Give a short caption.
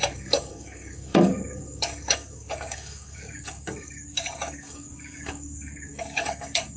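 Irregular metallic clicks and clinks of a 22 mm spanner working the bolt of an engine oil filter housing while the filter is fitted.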